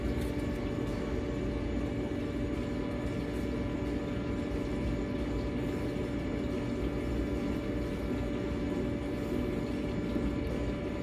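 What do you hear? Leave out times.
A steady mechanical hum with a constant low drone and an even hiss underneath, unchanging throughout.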